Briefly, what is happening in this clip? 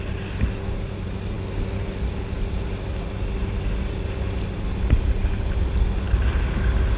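Wind buffeting the microphone of a camera carried aloft under a parasail: a steady low rumble, with a faint steady hum under it and a faint higher whistle that comes and goes several times. A few light clicks stand out here and there.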